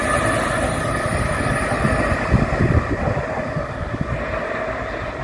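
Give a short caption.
Amtrak Acela high-speed electric train receding after passing at speed: the rushing rumble of its wheels on the rails with a faint steady whine, fading gradually as it pulls away.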